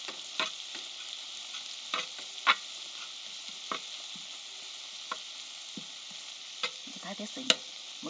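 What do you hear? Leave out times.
Kimchi fried rice sizzling quietly and steadily on a cast-iron pot-lid griddle while it is stirred with a spatula and metal tongs, the utensils clicking and scraping irregularly against the metal.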